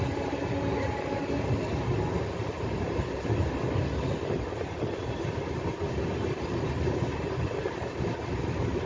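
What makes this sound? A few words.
train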